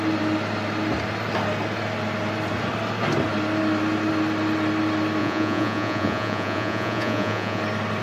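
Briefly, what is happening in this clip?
Diesel engine of a JCB JS175 excavator running steadily under load as it digs, heard from inside the cab, with a higher whine that comes and goes as the boom and bucket work. A few light knocks sound over the engine.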